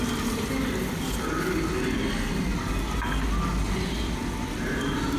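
Tabletop wet grinder running steadily, its stone rollers churning soaked rice and milk into a thick batter, with one small click about three seconds in.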